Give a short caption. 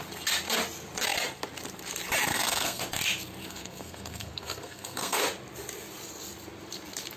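Brown packing tape pulled off the roll in several noisy pulls.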